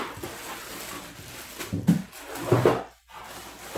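Plastic wrapping rustling and a moulded pulp packing tray scraping against the box as a plastic-wrapped stand mixer is worked out of its packaging, with louder scrapes about two and three seconds in.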